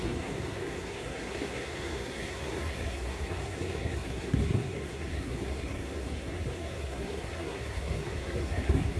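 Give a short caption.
A train approaches and passes close by at speed.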